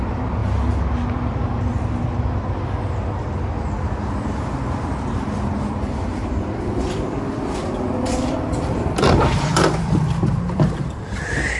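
Steady low background hum, then two sharp knocks about half a second apart near the end, a glass-paned exterior door being opened and shut.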